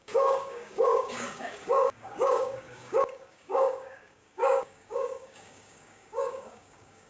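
A dog barking repeatedly, about a dozen sharp barks a little under two a second, loudest at first and growing fainter toward the end.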